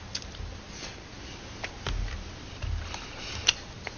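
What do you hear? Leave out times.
Someone eating from a plastic takeout lunchbox with chopsticks: scattered sharp clicks of the chopsticks against the tray, with a few low thuds of chewing and handling.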